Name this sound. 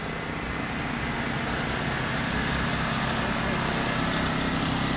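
engine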